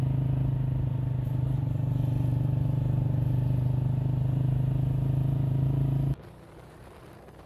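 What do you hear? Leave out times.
Motorcycle engine running steadily at cruising speed, a loud even hum.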